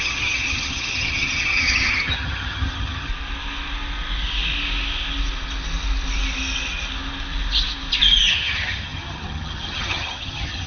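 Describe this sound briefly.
Go-kart running hard through an indoor track, heard from onboard.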